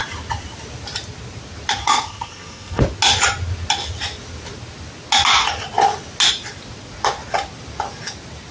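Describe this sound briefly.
A metal spoon scraping and clinking against a small bowl as pumpkin puree is scooped out, in faint short runs of clicks and scrapes.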